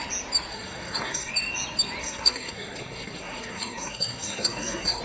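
Small songbirds chirping: a steady run of short, high-pitched notes repeating a few times a second, with a few lower calls mixed in.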